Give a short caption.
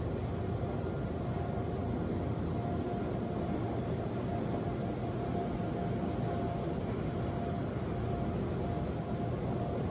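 Seoul Metro subway train running at speed, heard from inside the car.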